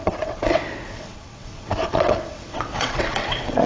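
Paintbrush working paint on a plastic palette: a few faint taps and scrapes, the sharpest about two seconds in.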